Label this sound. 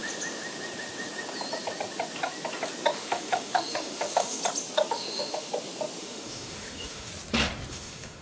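chicken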